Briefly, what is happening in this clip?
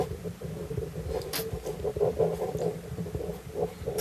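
Cheap ballpoint pen scratching on sketchbook paper in short, quick shading strokes, over a low rumble.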